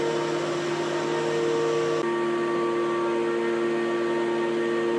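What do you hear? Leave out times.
Haas VF-4SS CNC mill cutting a circular pocket in 6061 aluminum under flood coolant: a steady spindle whine with a cutting tone that comes and goes in long stretches, over the hiss of coolant spray.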